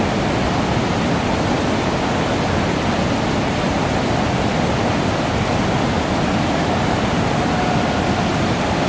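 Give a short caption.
Water pouring over a dam spillway and rushing through a shallow rocky river: a loud, steady rush that does not let up.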